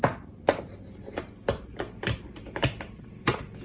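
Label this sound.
plastic toy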